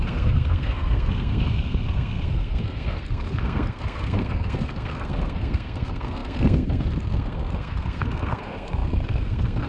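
Mountain bike ridden fast down a dirt trail: wind buffeting the microphone over the tyres rolling on dirt, with short rattles and knocks as the bike goes over bumps.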